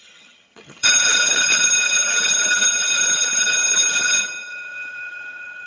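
Electric school bell ringing: it starts abruptly about a second in, rings loud and steady for about three and a half seconds, then stops and its tone dies away.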